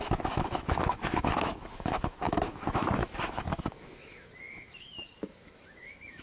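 Loud rustling and knocking of camera handling noise close to the microphone, stopping about three and a half seconds in. After that a quiet background with a few short, high chirping squeaks.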